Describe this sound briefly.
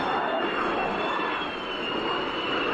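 Jet engines of a formation of two F-35 fighters and a Gulfstream business jet flying past.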